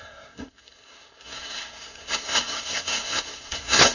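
A leafy bath broom (venik) swishing and rustling over a bare back during a banya steaming, with a run of light pats and one sharp slap about four seconds in.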